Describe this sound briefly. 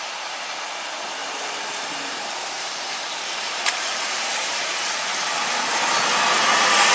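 Single-deck city bus driving toward and past.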